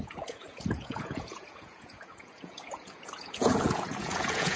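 Shallow seawater lapping and trickling around a barnacle-covered rock, with a louder wash of water surging over it about three and a half seconds in.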